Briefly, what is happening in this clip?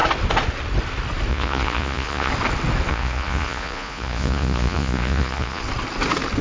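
Wind rumbling over a GoPro Hero 8's microphone as a mountain bike descends a dirt forest trail, with tyres rolling over dirt and stones and frequent knocks and rattles from the bike over bumps.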